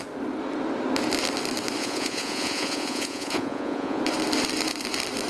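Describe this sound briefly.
Stick (manual electrode) arc welding of a pipe joint: the arc gives a steady crackle and sizzle.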